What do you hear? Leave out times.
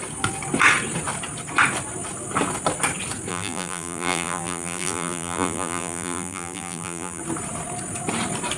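Fast eating by hand: scattered short smacks, chewing and wet mouth sounds, and fingers working rice on steel plates, over a faint steady hiss.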